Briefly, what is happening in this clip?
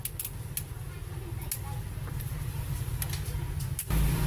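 Plastic clips of a phone's back cover snapping loose one by one as it is pried off the frame with the fingers, a handful of sharp clicks.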